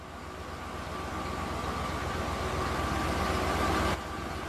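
Delivery van engine idling with a low, pulsing rumble, fading in from silence and growing steadily louder. About four seconds in it drops abruptly to a quieter hum.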